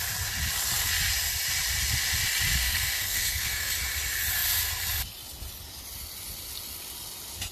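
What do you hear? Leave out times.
Water hissing from a garden-hose spray nozzle as it jets onto the Farmall Cub tractor's steel cultivator shank, wheel and the dirt beneath, rinsing off fertilizer.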